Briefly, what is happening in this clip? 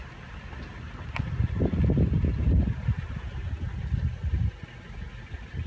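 Car engine idling with a steady low hum, heard from inside the cabin.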